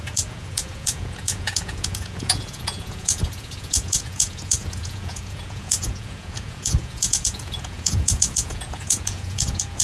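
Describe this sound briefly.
Chef's knife chopping red potatoes into cubes on a wooden cutting board.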